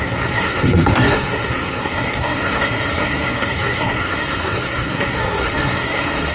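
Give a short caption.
Chicken pieces deep-frying in a large aluminium pan of hot oil, a steady crackling sizzle.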